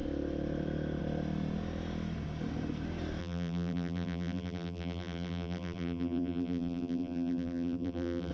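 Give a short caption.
Off-road machine's engine running while riding a trail.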